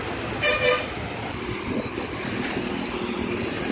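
Road traffic running past with a steady rumble, and a short vehicle horn toot about a second in.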